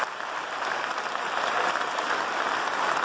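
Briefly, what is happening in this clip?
Audience applauding steadily in a large church.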